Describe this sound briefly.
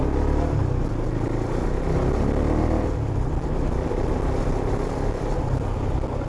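KTM Duke 390's single-cylinder engine running on the move under heavy wind rumble on the microphone.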